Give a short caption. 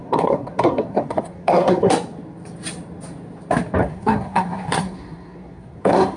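Plastic food containers and dishes being handled on a kitchen counter.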